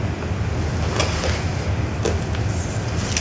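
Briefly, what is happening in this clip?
Craft knife scratching over Monokote film on glass as the film is trimmed.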